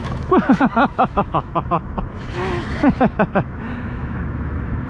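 A person laughing in quick, pitched bursts: a run of about eight in the first two seconds and four more about three seconds in, over steady wind and water noise.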